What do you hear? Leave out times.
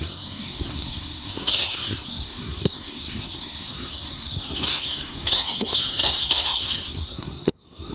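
Two-stroke gas chainsaw idling and revving up in several bursts while cutting cherry branches, its pitch rising and falling with each throttle burst.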